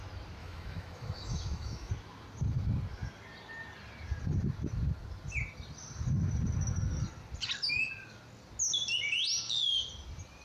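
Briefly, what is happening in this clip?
Wild birds chirping in short, quick down-sweeping whistles.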